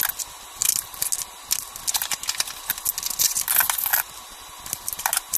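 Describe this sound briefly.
Handheld half-inch circle punch snapping through cardstock, a quick, irregular run of sharp clicks and crunches.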